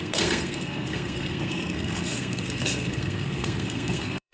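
Spatula pressing and scraping soft cooked tomatoes in a metal pan, faint, with a few light scrapes against the pan over a low steady background hiss.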